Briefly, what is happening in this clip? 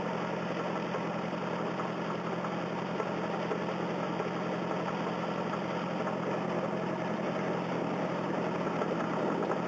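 Small engine of a ride-on miniature railroad locomotive running steadily as it travels along the track.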